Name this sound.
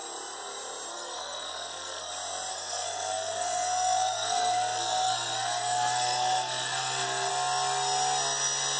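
brushless motor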